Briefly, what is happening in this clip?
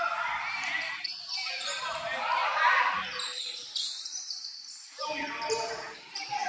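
Basketball being dribbled on a hardwood gym floor during play, its bounces echoing in the large hall, among short squeaks and players' and spectators' voices.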